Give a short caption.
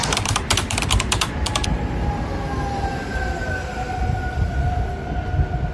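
Street traffic rumble.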